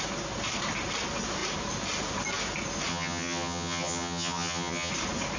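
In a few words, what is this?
chewing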